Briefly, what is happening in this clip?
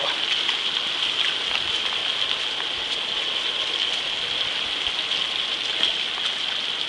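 Steady hiss of rain falling and floodwater running. There is one brief high chirp late on.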